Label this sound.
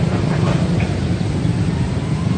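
engine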